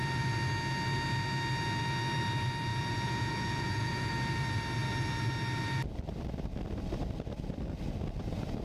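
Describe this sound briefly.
Military transport aircraft's engines and slipstream heard from the open cargo ramp in flight.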